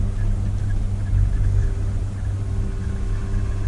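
Steady low rumble of a moving chairlift ride heard from the chair, with a faint steady hum coming in about a second in.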